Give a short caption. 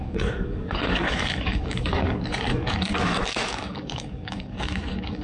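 Plastic packaging being handled.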